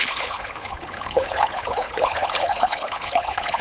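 Stream water trickling and burbling, with many short bubbling notes.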